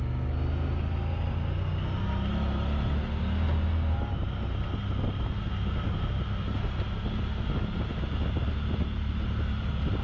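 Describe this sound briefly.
Off-road vehicle's engine running under way across sand.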